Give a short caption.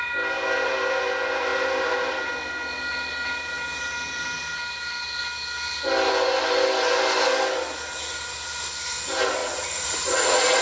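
A bell rings steadily while an approaching freight train's diesel locomotives build from a low rumble.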